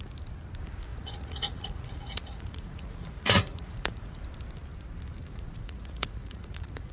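A wood fire crackling inside a Colorado Cylinder Stove, with one short, loud metal clank about three and a half seconds in as the stove door's latch handle is worked to open it.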